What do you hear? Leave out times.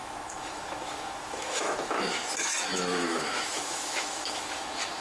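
Metal fork clinking and scraping against a plate while twirling and scooping noodles.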